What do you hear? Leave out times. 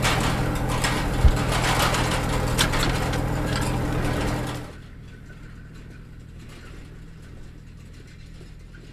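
Diesel engine of an RK37 compact tractor running steadily, heard up close.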